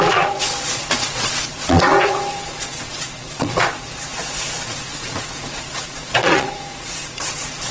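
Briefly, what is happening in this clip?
Front-loading washing machine being loaded by hand: a series of knocks against the stainless-steel drum and door, some ringing briefly.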